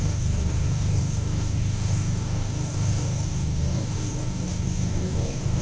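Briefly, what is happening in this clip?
Motorboat running at speed.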